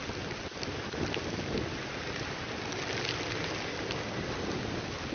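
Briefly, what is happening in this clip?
Typhoon rain and wind: a steady rush of heavy rain on wet pavement with strong wind gusting, partly buffeting the microphone, swelling slightly now and then.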